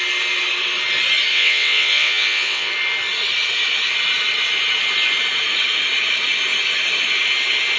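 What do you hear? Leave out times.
Handheld electric air blower running steadily with a high-pitched motor whine, blowing dust off a tractor engine.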